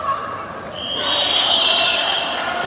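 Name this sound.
whistle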